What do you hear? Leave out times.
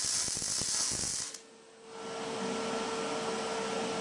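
MIG welding arc crackling on steel in four long runs.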